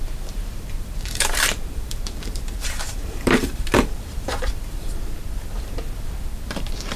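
Tabletop craft handling: paper card rustling as a stamped card is lifted off a clear stamp on an acrylic block, two sharp clacks as the acrylic block is set down, then more paper rustling as the card and a jar of embossing powder are picked up near the end.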